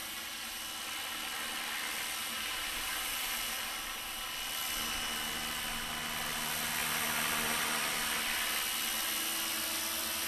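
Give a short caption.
Electric-powered radio-controlled scale model of an SA-315B Lama helicopter flying: rotor noise with a steady high motor whine.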